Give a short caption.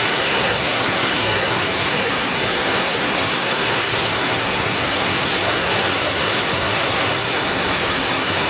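Mountain stream cascading over rocks.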